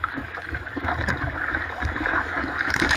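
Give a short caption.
Breaking whitewater rushing and splashing over a board-mounted action camera as a surfer paddles a surfboard through the surf.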